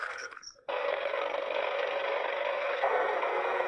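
A small red toy monster truck's wind-up motor whirring with a steady rattling buzz as the car is held down and rolled back. The sound breaks off briefly and starts again suddenly about a second in.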